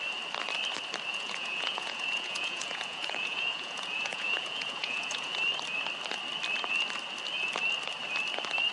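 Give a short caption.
A dense chorus of frogs calling, a steady high-pitched mass of overlapping peeps with no break, and scattered sharp clicks throughout.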